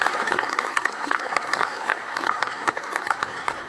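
Scattered applause: a fairly small audience clapping, heard as many separate, irregular claps rather than a continuous wash.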